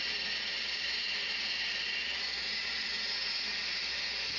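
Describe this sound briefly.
Cessna Caravan's Pratt & Whitney PT6A turboprop engine spooling up, typical of an engine start.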